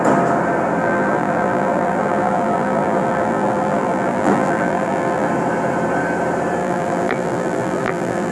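Construction machinery at a concrete pour running steadily. Three short, sharp knocks come in the last two seconds.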